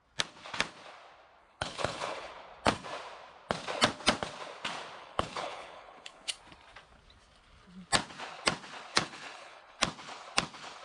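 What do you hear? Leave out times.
Handgun shots from a small back-up pistol during a timed course of fire: about twenty sharp reports, often in quick pairs and short strings, with brief pauses between groups, each ringing out across the range.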